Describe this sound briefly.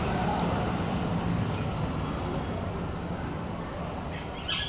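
Rose-ringed parakeets.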